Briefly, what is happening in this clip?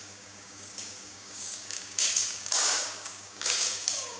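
Thin plastic crackling and clicking as a clear plastic snack cup of popcorn and its lid are handled and pried open: a string of sharp crinkles and snaps.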